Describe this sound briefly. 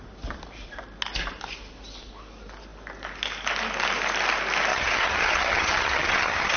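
Table tennis ball clicking off bats and table in a quick rally.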